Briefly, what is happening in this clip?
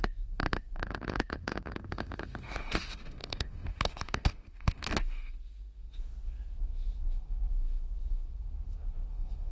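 Car being driven along a road: steady low engine and road noise, with irregular buffeting and knocks on the camera's microphone.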